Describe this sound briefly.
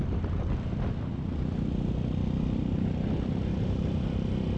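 Suzuki 250 cc motorcycle engine running steadily under way, heard from on the bike with road noise.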